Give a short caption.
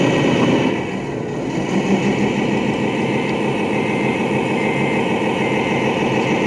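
Engine sound of a radio-controlled MAN truck tractor running under load as it tries to pull its trailer free from snow.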